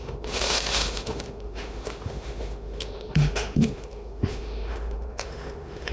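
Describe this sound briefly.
Eating and handling noises at a table.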